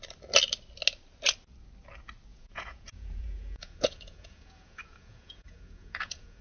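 An egg's shell cracking: several sharp taps in the first second and a half, the loudest about one and a half seconds in, then single cracks and crackles as the shell is pulled apart by hand to separate the white from the yolk.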